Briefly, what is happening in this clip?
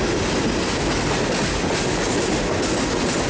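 Empty coal cars of a CSX freight train rolling steadily past, their steel wheels clacking over the rail joints with a continuous rumble.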